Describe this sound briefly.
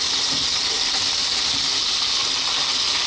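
Beef slider patties sizzling steadily in their grease in a frying pan over low heat.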